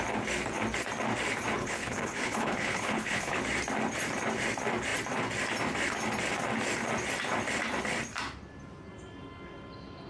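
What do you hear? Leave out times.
Pigeon pull-cord hand chopper worked with repeated quick pulls, its blades spinning with a fast ratcheting whir and clatter as they chop tomato, onion, green chilli and ginger down toward a gravy-like paste.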